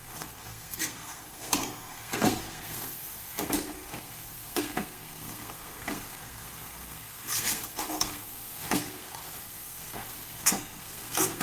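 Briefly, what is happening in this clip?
Steel spatula scraping and knocking against a metal kadhai as grated radish stuffing with gram flour is stirred and mixed, in irregular scrapes and clicks over a low sizzle from the pan on the heat.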